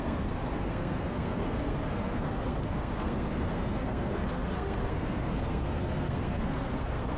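Steady rushing outdoor noise, heaviest in the low end and unchanging throughout, with faint light ticks scattered through it.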